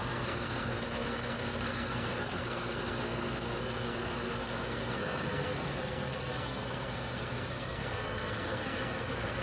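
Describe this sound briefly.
Scania R560's V8 diesel engine idling steadily.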